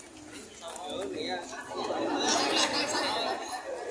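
Spectators chattering, several voices talking over one another, growing louder and busier in the second half.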